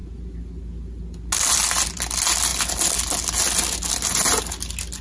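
Plastic packaging bag crinkling for about three seconds, starting about a second in, as a small plastic folding-chair phone stand is pulled out of it, followed by a few light clicks near the end.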